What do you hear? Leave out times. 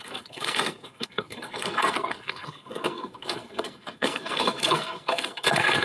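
Irregular crackling, snapping and rustling of dry leaf litter, twigs and bamboo being stepped on or pushed through, a quick run of sharp clicks with rustling between them.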